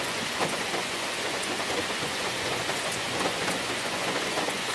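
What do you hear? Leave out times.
Heavy rain falling steadily, a dense, even patter of drops with no letup.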